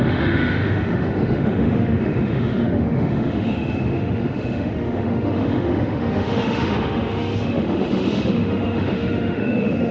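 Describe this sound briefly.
Loaded double-stack intermodal well cars rolling past.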